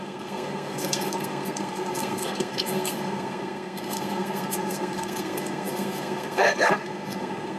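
Light clicks and ticks of a plastic airsoft pistol frame being handled and turned over in the hand, with two knocks close together about six seconds in, the loudest sound, over a steady low hum.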